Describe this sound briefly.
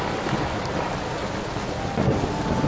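Steady rain falling.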